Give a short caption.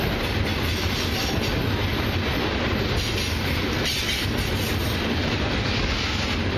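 Loaded crude oil tank cars of a long freight train rolling past: a loud, steady rumble and rush of steel wheels on the rails.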